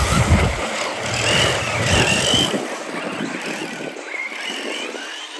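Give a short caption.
Electric radio-controlled cars running on a track, their motors whining up and down in pitch as they accelerate and slow, over a steady rush of tyre and track noise.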